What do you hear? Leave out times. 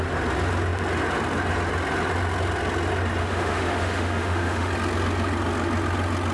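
Narrow-gauge diesel-electric locomotive's engine running with a steady low drone as the train rolls along, with a constant rushing rolling noise over it.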